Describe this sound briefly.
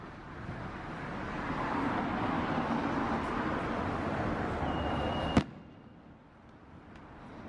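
Fireworks going off overhead.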